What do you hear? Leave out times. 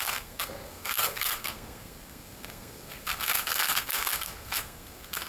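Plastic 4x4 Rubik's cube having its layers turned by hand.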